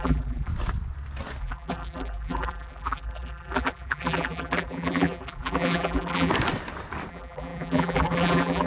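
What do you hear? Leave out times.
Plastic sheeting of an RV skirt rustling and crinkling in irregular bursts as it is grabbed and pulled by hand, with scuffs and knocks mixed in.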